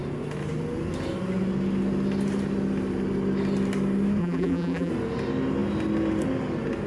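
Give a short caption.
A bus's engine and drivetrain heard from inside the moving bus: a steady run with pitched tones that glide up and down as it speeds up and slows.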